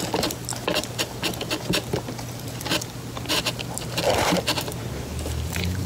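Close, faint crunching and crackling of baked cornstarch chunks being chewed: scattered sharp clicks, with a short rustling stretch about four and a half seconds in.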